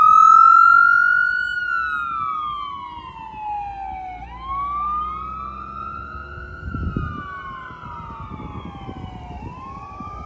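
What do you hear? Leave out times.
Ambulance siren.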